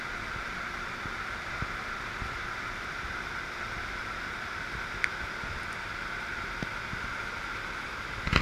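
Steady cabin hiss of a Bombardier Global Express business jet's cockpit in high-altitude cruise: airflow and air-conditioning noise. A faint click about halfway through and a couple of knocks near the end.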